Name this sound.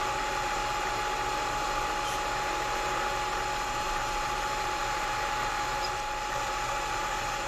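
milling machine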